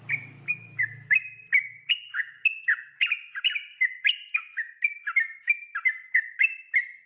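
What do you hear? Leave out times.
Yellow-vented bulbul (trucuk) singing a rapid, unbroken 'ropel' run of short, quick up-and-down whistled notes.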